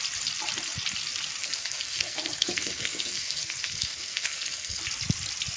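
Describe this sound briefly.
Banana pieces deep-frying in hot oil in a steel wok: a steady sizzle.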